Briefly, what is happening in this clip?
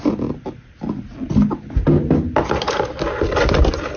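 Handling of a hard plastic toy case: scattered clicks, taps and thunks as it is handled and opened.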